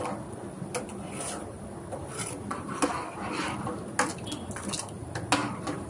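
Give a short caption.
A spoon stirring in a cooking pot, knocking and scraping against the pan with about a dozen light, irregular taps.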